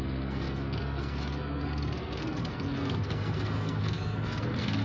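Vehicle engine running steadily, heard from inside the cabin with road noise and interior rattles; the engine note changes about one and a half seconds in.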